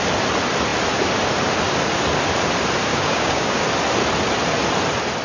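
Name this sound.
flowing water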